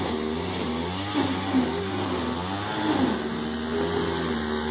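Small petrol engine running, its pitch rising and falling a few times.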